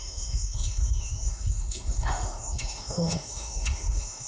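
Crickets chirring steadily at a high pitch over a low rumble, with a few faint clicks.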